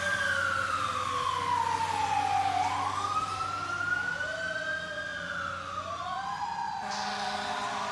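Fire truck siren on a wail, its pitch rising and falling in long slow sweeps as the ladder truck pulls away.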